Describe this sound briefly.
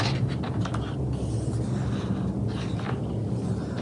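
Paper pages of a picture book rustling and brushing as they are turned back and forth by hand, in several soft strokes, over a faint steady low hum.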